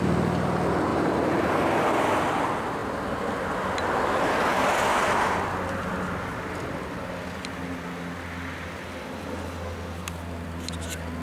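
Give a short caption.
Steady drone of a Viking CL-415 air tanker's twin turboprop engines.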